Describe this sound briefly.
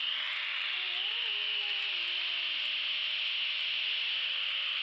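Angle grinder with a flap disc running steadily while sanding a purpleheart wood handle: a continuous, even hiss of abrasion over the motor's steady whine.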